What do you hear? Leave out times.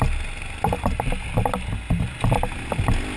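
BMW adventure motorcycle's engine running at low speed on a rough dirt track, with frequent sharp knocks and rattles as the bike bounces over rocks.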